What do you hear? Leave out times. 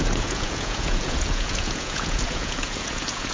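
Monsoon rain falling on puddles and wet ground, a steady hiss of pattering drops.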